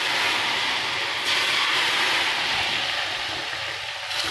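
Hot desi ghee poured as a tadka (tempering) into a pot of hot daleem, sizzling loudly and steadily. The sizzle eases off near the end.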